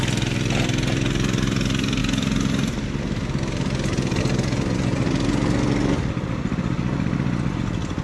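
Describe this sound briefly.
Small motorcycle and off-road go-kart engines running at low speed as they ride up and pull in to stop.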